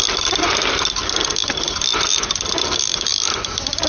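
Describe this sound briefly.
Fishing reel being cranked, its gears ticking in a dense run of small clicks, as a small hooked common carp is reeled in.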